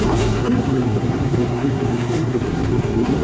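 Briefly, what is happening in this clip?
Elevator car in motion.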